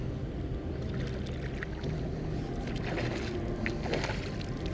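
A small hooked European sea bass splashing at the water's surface as it is reeled in, a few short splashes in the second half over a steady low background noise.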